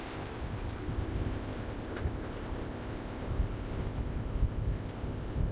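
Ocean surf washing and breaking over a rocky shore, with wind buffeting the microphone in a steady low rumble.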